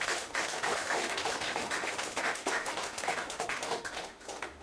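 Audience applauding, a dense patter of hand claps, over water trickling as it is poured from one small glass bowl into another.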